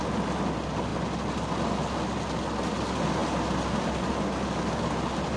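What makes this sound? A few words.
rain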